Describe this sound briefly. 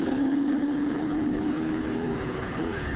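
Two-stroke dirt bike engine being ridden, its revs rising and falling again and again.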